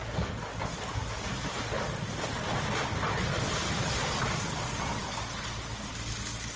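Samsung hydraulic excavator running while a concrete and steel entrance canopy is torn down and collapses: a steady engine drone under a dense run of crunching, cracking and scraping rubble that is heaviest about two and a half to four and a half seconds in.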